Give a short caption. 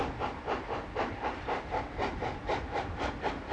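Steam locomotive exhaust beating in a rapid, even rhythm as LMS Royal Scot class 4-6-0 no. 46100 works a train toward the listener, the chuffing growing louder as it approaches.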